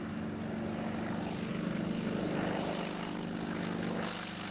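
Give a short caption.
Single-engine propeller airplane taking off at full power, its engine growing steadily louder as it comes down the runway and climbs overhead.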